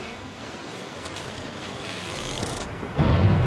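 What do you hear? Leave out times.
A steady rushing noise.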